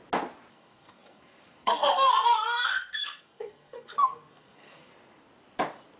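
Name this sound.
toddler laughter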